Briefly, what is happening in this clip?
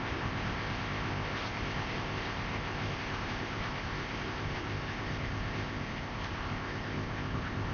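Honda S2000's four-cylinder engine at high speed, heard inside the cabin under loud, steady wind and road noise.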